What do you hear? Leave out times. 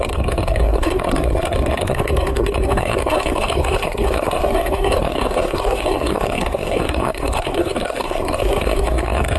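Steady wind buffeting the microphone of a mountain bike's action camera, mixed with the rumble and small knocks of the bike rolling over a dry dirt trail.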